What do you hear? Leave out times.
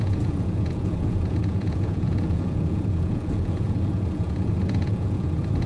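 JR Hokkaido KiHa 40 diesel railcar standing still with its diesel engine idling.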